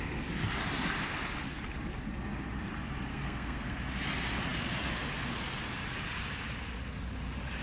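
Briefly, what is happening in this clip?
Small waves breaking and washing up a sandy beach.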